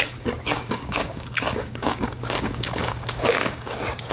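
Close-up crunching and chewing of raw green chili peppers: a string of crisp bites, the loudest right at the start and about three and a half seconds in.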